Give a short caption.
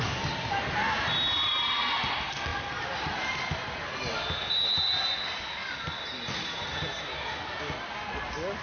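Busy sports-hall ambience at a volleyball tournament: voices of players and spectators mixed with balls bouncing and being struck on the courts, giving many short sharp knocks, with a few brief high-pitched tones in the echoing hall.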